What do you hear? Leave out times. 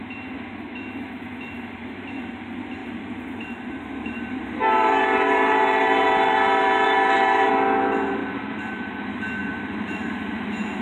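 A diesel freight locomotive approaching a grade crossing sounds two long horn blasts.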